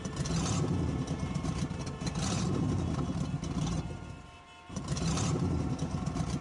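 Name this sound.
vehicle engine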